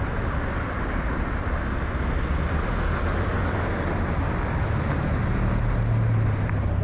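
Road traffic on a busy avenue: a steady wash of passing vehicles and tyre noise. A low engine drone from a heavy vehicle grows louder in the second half.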